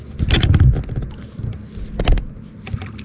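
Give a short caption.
Knocks and thumps on a fiberglass fishing boat.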